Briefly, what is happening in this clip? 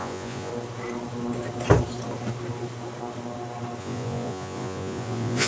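Induction cooker running with a steady electrical hum under a simmering pot, while a metal spoon knocks against the stainless steel pot.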